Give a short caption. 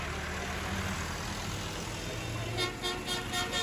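Farm tractor's diesel engine running as it drives slowly past close by, a steady low rumble.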